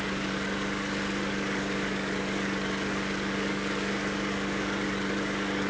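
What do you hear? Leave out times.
Petrol lawnmower's Briggs & Stratton engine running steadily after a top-up of fresh petrol cured its failure to start on stale fuel.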